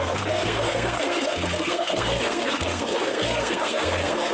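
Water splashing and sloshing steadily in a plastic basin as a hand scrubs a muddy toy under the surface.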